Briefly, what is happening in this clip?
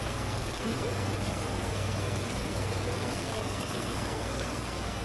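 Steady rush of running water over a low, steady hum.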